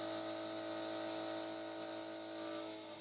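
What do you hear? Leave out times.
Brushless DC spindle motor of a small CNC mill whining steadily while an end mill cuts 6061 aluminium under flood coolant.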